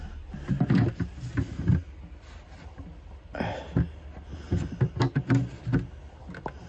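Irregular knocks and clatter of handling hard objects, in a run about a second in and again from about four to six seconds in.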